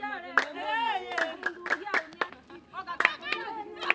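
Several voices singing or chanting, their pitch sliding up and down, over sharp, uneven hand claps.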